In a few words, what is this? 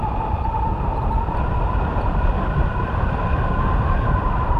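wind noise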